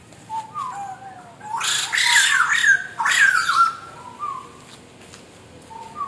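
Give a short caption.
White-crested laughingthrush calling.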